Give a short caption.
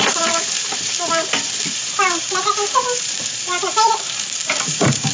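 A folded birria taco frying in olive oil in a skillet, a steady sizzle. Short pitched sounds come and go over it.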